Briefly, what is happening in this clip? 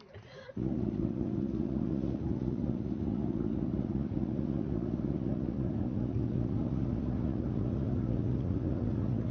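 A boat's engine running with a loud, steady low drone that does not change in pitch.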